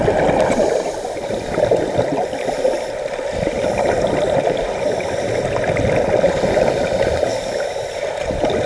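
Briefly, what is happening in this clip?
Scuba divers' regulators heard underwater in a pool: a continuous muffled rumble.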